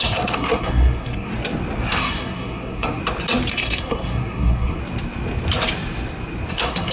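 Hand ratchet wrench and socket snugging down the lug nuts on a 2-inch wheel spacer, giving scattered metallic clicks and clinks at irregular moments.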